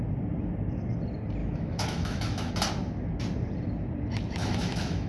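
Airsoft gunfire: irregular sharp clicks and snaps starting about two seconds in, the loudest near three seconds, then a few more, over a steady low background rumble.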